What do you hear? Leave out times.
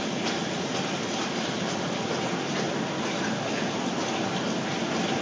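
Steady, even rushing background noise with no breaks.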